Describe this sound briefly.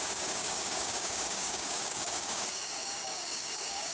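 Waterfall pouring onto rocks and into a pool, a steady rush of water.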